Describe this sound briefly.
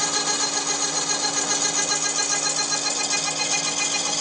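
Milling machine running a slitting saw that cuts notches into the rim of a thin encoder disc under coolant.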